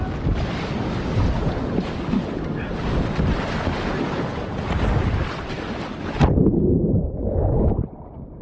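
Rushing whitewater and paddle splashes around a kayak running a rapid, with wind buffeting the microphone. About two-thirds of the way in, the sound suddenly goes muffled and dull as water washes over the camera, then clears a little near the end.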